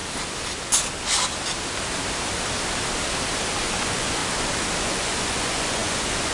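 Steady hiss, the recording's own background noise, with two short faint clicks about a second in.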